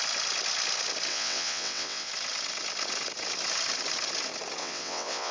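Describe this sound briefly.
Ford 2600 tractor engine running steadily with a knocking beat while pulling a two-furrow plough through the ground.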